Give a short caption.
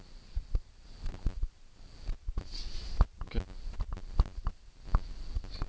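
Irregular low thumps and knocks from handling close to the microphone, with a faint steady high whine underneath.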